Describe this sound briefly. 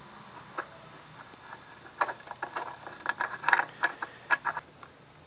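Light, irregular clicks and rattles of a plug being worked loose and unscrewed by hand from the wiring port on the back of a variable speed pool pump motor: one sharp click early.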